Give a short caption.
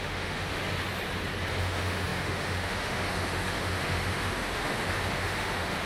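Motorboat under way: a steady low engine hum with water rushing along the hull.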